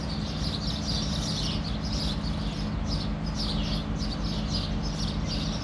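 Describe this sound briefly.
Many small birds chirping continuously in a dense, overlapping chatter, over a steady low hum.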